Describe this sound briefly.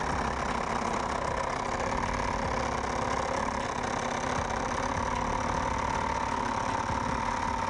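Homemade MDF scroll saw driven by a 775 DC motor, running with a steady high whine as its reciprocating blade cuts through a PVC sheet.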